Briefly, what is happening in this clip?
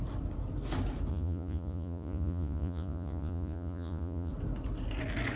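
Eating at close range: chewing, and plastic forks clicking and scraping in styrofoam takeout trays of fried catfish and fries.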